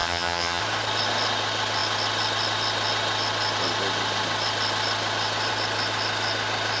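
A safari jeep's engine idling steadily with a constant low hum. Over it runs a high chirping in runs of short, even pulses.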